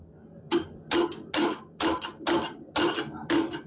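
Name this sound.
hammer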